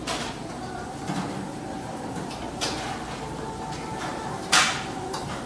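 Several sharp clinks and clacks of serving tongs and dishes at a buffet counter over a steady background din, the loudest near the end.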